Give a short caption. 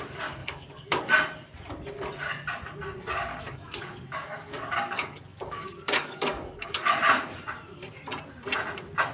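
Irregular knocks, taps and clatter of hands-on building work, with a few louder bursts over a steady low hum.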